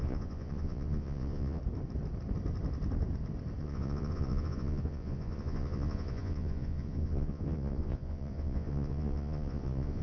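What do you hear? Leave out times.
Wind buffeting the microphone over the engine and road noise of a Gilera scooter ridden at road speed, with a steady high whine running underneath.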